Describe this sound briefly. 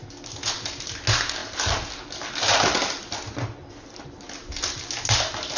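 Foil trading-card pack wrappers crinkling and tearing in the hands in irregular bursts, over a faint steady hum.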